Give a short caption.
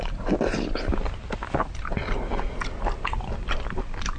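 Close-miked chewing and biting of chewy hotpot food such as pork large intestine, with irregular wet clicks and mouth sounds and a few longer, louder stretches.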